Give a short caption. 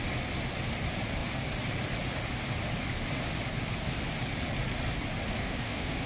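Keila waterfall's broad curtain of water rushing steadily over its ledge into the pool below, a constant hissing roar of water that does not change.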